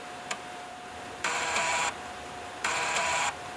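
3.5-inch floppy drive formatting a 720K diskette: a sharp click, then two short buzzing bursts of the head stepping as the drive retries a track, a sign that the disk still has bad sectors. A faint steady whine runs underneath.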